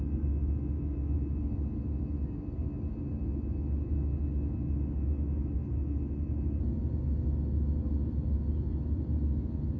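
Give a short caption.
Steady drone of a jet airliner's engines and rushing air heard from inside the cabin in flight: a deep hum under several steady tones.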